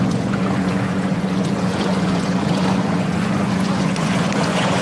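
Motorboat engine running with a steady low hum over lake water.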